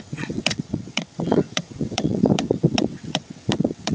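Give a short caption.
A hammer striking the top of an upright blue PVC pipe, driving it down into the sand.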